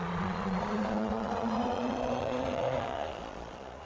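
Volvo FE Electric truck's twin electric drive motors whining with a rising pitch as it pulls away, with tyre and road noise loudest about two to three seconds in, then easing off as it drives away.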